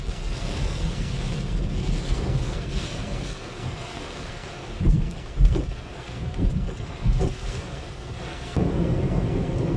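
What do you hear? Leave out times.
Heavy rain on a moving car, heard from inside the cabin, with tyres hissing through standing water over a low road rumble.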